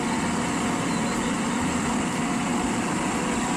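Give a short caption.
Engine of a light dump truck running steadily while its hydraulic hoist raises the bed and tips out a load of soil.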